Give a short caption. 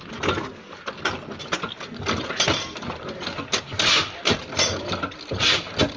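Old single-cylinder Ruston diesel engine starting after hand-cranking.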